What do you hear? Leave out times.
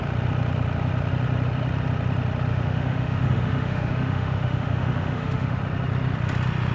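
Triumph Street Triple 765 RS inline three-cylinder engine running at low speed in traffic.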